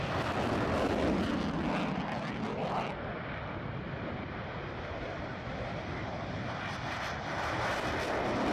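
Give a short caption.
Twin-engine F-15E Strike Eagle fighter jet taking off at full power, a loud rushing jet roar that swells and falls in pitch as it passes.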